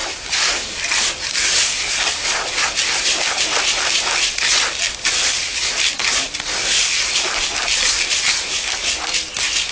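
A hand kneading and mixing damp fishing groundbait in a plastic bucket: a continuous gritty rubbing, dotted with many small clicks and crackles.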